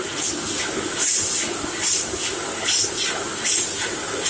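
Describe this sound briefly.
Dyson Airblade AB03 hand dryer running with a hand held in its slot: a loud, steady rush of air over a high whine, broken by irregular short sharper bursts of hiss.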